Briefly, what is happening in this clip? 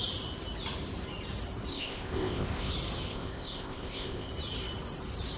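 Forest ambience: insects droning steadily at a high pitch.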